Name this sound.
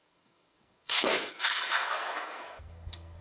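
rifle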